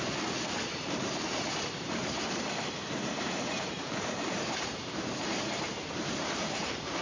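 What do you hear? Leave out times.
A long freight train passing close by at speed.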